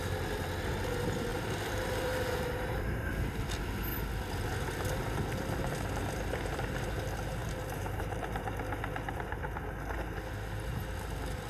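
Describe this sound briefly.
Mini crawler dozer's diesel engine running steadily as it pushes soil.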